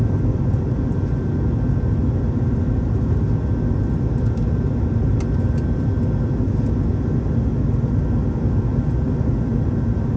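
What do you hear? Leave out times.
Steady cabin drone inside a Boeing 737 MAX 9 on its descent: the CFM LEAP-1B engines and airflow make an even low rumble, with a faint steady whine on top.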